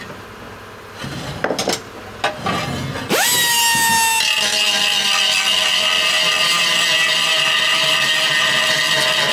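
A small handheld power grinder spins up with a quick rising whine about three seconds in, then grinds steadily against a bare metal motorcycle gas tank. Before that come a few knocks as the tool and tank are handled.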